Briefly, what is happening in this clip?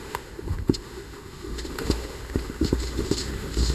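Mountain bike ridden fast down a dirt forest trail: tyres crunching over the ground and the bike rattling and knocking irregularly over bumps, with wind rumbling on the camera's microphone.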